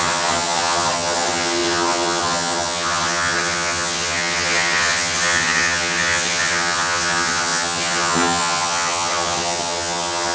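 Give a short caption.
Guifil PE2560 CNC hydraulic press brake running, its hydraulic pump and motor making a steady rushing hum.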